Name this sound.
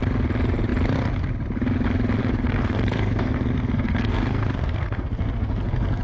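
motorcycle engine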